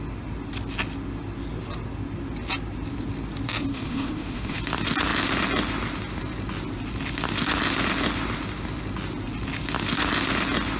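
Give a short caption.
Thin metallic foil covering slime crinkling and crackling as hands press and squeeze it. Scattered light crackles come first.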